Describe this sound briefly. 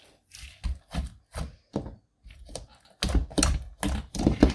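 Dark clear slime thick with mixed-in eyeshadow being stretched, folded and squeezed by hand.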